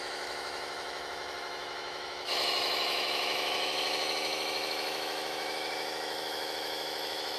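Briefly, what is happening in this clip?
Radio-controlled model tractor driving while it tows a loaded low-loader trailer: a steady mechanical whine from its drive. The whine jumps abruptly in pitch and loudness several times.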